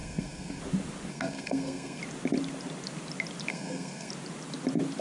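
Water poured from a glass jar into the electric canner's pot around the sealed jars, trickling and dripping, with a few light knocks.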